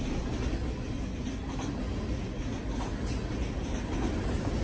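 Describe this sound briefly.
Freight cars of a manifest train rolling past close by: a steady rumble of steel wheels on rail, with scattered clacks of wheels over the rail joints.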